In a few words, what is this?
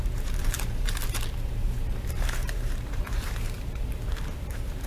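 paper pages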